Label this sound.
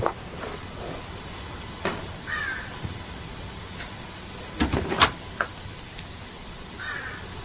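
marmoset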